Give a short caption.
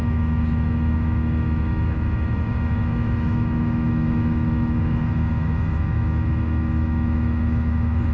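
Boeing 737-800's CFM56 jet engines at takeoff thrust, heard from inside the cabin: a loud, steady noise with several steady whining tones.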